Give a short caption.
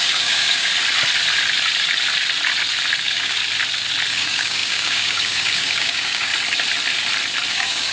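Hot oil in a steel wok sizzling hard around battered food frying.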